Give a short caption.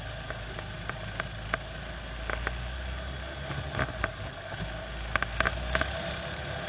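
Quad bike (ATV) engine running at a steady pace across rough, muddy ground, with frequent sharp clicks and knocks of flung mud and stones striking the machine.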